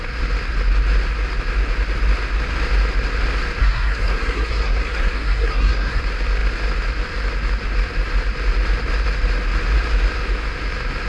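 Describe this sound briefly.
Motorcycle cruising at a steady speed, heard from a helmet-mounted camera: heavy wind rumble on the microphone over a steady, unchanging engine note.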